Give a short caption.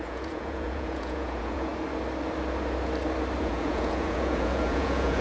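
Siemens Eurorunner diesel-electric locomotive (OSE class 220) approaching and passing close with a freight train.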